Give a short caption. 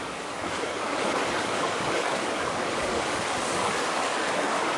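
Waves washing against a breakwater.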